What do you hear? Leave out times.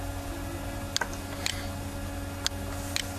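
About nine short, sharp computer mouse clicks, spaced irregularly, over a steady low electrical hum.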